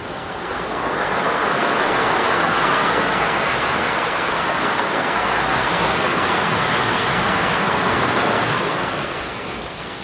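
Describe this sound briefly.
Ocean surf from a new age nature-sound cassette.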